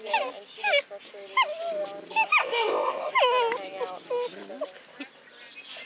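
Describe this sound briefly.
Wolf pups whining and squealing: a rapid string of short, high whines that slide up and down.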